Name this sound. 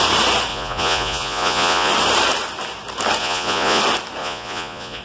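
paper bag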